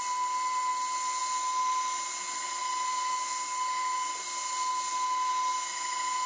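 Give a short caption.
Milwaukee variable-speed random orbital sander starting up and running on a low speed setting.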